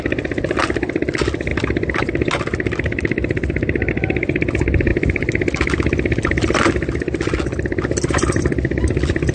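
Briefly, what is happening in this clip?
Small boat engine running steadily, with scattered sharp clicks and knocks over it.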